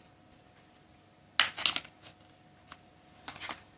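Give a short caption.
Chunky plastic elephant jigsaw puzzle pieces being lifted, slid and set down on a paper backing sheet: scattered clacks, scrapes and paper rustles at irregular intervals.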